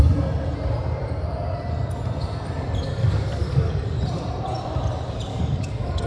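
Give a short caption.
Basketball dribbled on a gym court.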